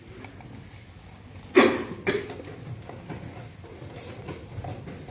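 Two sharp clacks about half a second apart, about one and a half seconds in, from the opening moves of a blitz chess game: plastic chess pieces set down on the board and the chess clock's button pressed. Faint small taps follow.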